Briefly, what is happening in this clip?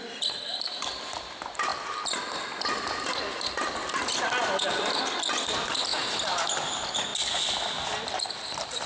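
Court shoes stepping quickly on a wooden gym floor in a footwork drill: rapid footfall thuds with many short, high rubber squeaks. Voices talk in the hall.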